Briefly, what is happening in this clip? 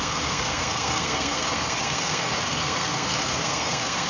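Fill water gushing steadily into the tub of a Whirlpool Supreme belt-drive top-loading washer, splashing onto the load as the tub fills.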